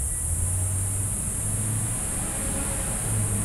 Sound effects > Vehicles
Crickets Interupted by Amazon Van 07142025
Crickets start but are interrupted by an Amazon van in Davis.
Amazon, van